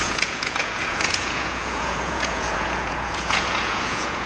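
Ice hockey rink sounds: skate blades scraping and hockey sticks clicking on the ice over a steady hiss. There is a cluster of sharp clicks in the first second and a half and another about three and a half seconds in.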